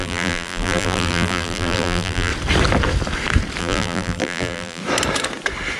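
Mountain bike being pedalled along a forest trail: tyres rolling over dirt and roots with a low rumble, and irregular clicks and rattles from the bike.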